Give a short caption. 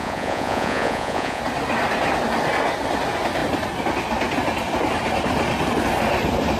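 Express passenger train coaches passing at speed, wheels clattering over the rail joints.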